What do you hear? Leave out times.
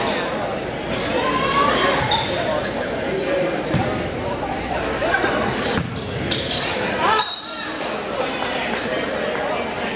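Basketball dribbled on a hardwood gym floor, the bounces heard over the chatter of the crowd in a gymnasium.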